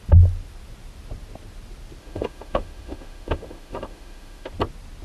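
Underwater knocking picked up through the camera's waterproof housing: one loud, dull thump about half a second in, then a scattered series of sharp clicks and knocks, like hard objects such as stones striking each other under water.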